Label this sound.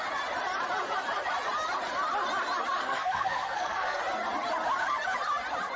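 laughter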